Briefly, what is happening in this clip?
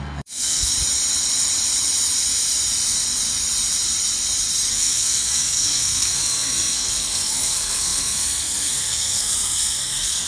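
Brazing torch flame hissing steadily at the copper refrigerant line of a split air conditioner, brazing shut the line's leak.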